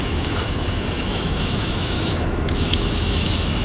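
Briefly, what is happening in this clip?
Aerosol spray-paint can spraying graffiti paint onto a wall.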